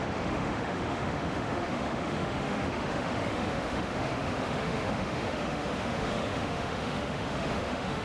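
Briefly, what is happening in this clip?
River whitewater pouring over a waterfall and boulder rapids in high flow: a loud, steady rushing with no breaks.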